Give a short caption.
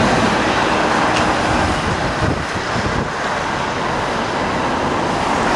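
Steam locomotive No. 1638 moving slowly on its own, a steady hiss with a squeal from the wheels and occasional sharp clanks and clicks from the running gear and track.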